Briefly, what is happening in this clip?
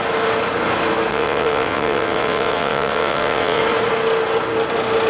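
Metal lathe turning a 12L14 free-machining steel bar, the turning tool taking a cut of another hundred thousandths off the outside diameter and throwing off crisp chips. A steady machine hum under the noise of the cut.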